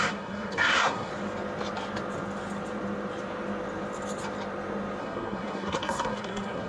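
Short scrapes and knocks of plastic cups and a metal pan being handled, the loudest about half a second in, over a steady low hum. Near the end, thick kulfi mixture starts pouring from the pan into a disposable plastic cup.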